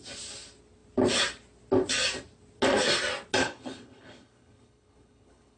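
Wooden spatulas scraping and tossing pan-roasted winged spindle tree leaves: about five short bursts of dry rustling and scraping, with a sharp wooden knock at the start and another about three seconds in. This is the handling of the leaves during the first roasting stage of making the tea.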